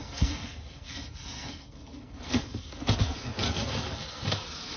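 A large cardboard box being handled: cardboard rubbing and scraping as it is lifted and shifted, with a few knocks, about half a second in and again around three seconds in.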